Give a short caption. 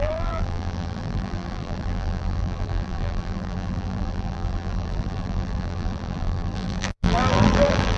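The dump truck's 8.1-litre V8 gasoline engine running steadily at idle.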